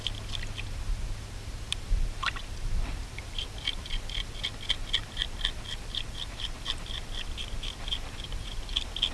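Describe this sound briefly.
Water trickling and splashing as a freshly gutted grunt is rinsed and scraped clean by hand in shallow water, with wind rumbling on the microphone.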